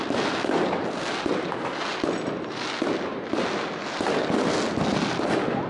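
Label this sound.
fireworks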